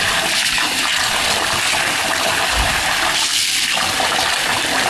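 Tap water running into a stainless steel bowl of couscous semolina while a hand stirs and rubs the wet grains, washing the semolina.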